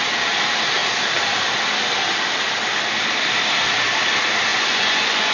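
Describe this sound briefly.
A steady, even outdoor hiss with no distinct events, with faint high thin tones running through it.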